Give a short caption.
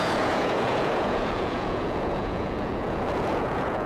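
Jet airliner passing low overhead.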